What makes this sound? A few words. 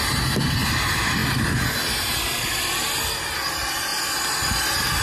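shop vac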